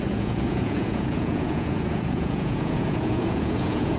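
Hino 500 Euro 4 tanker truck's diesel engine running steadily as the truck crawls through deep mud, a low, even engine drone.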